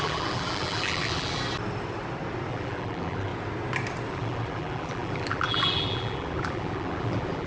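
Eggs cracked by hand into a ceramic bowl: a few sharp shell clicks, one of them about four seconds in, with soft wet squishing and dripping as the egg falls into the bowl, over a steady low background hum.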